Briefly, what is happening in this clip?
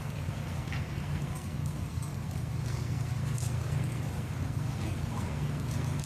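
A horse trotting on soft arena dirt, its hoofbeats faint, over a steady low hum.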